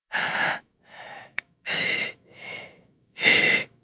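A person's laboured, wheezing breathing, staged as the dying breaths of an old man. Three loud, raspy breaths alternate with quieter ones in a slow, uneven rhythm, with a short click after the first pair.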